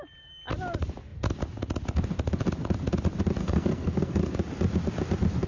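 Aerial fireworks going off in a dense, continuous barrage of rapid pops and crackle, starting about half a second in.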